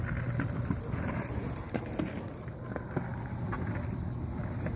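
Small kick scooter's wheels rolling along a concrete sidewalk, with a few sharp clicks, the loudest about two seconds in.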